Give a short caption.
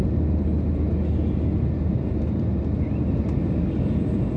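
Airliner cabin noise during descent: a steady, even low rumble of engines and airflow heard from inside the plane.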